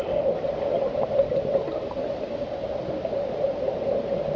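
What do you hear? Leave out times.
Underwater sound picked up through a compact camera's housing: a steady droning hum.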